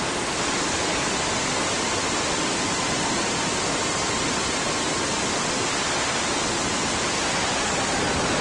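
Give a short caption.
Onboard audio of a Cinequeen FPV quadcopter in flight: a loud, steady rush of propeller wash and wind over the camera microphone.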